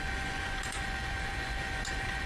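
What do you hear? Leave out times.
Computer mouse clicking.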